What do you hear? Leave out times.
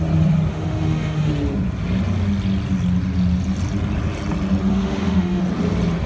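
Lamborghini Aventador LP700-4's V12 breathing through an Armytrix header-back valvetronic exhaust, idling with a string of short throttle blips that rise and fall quickly.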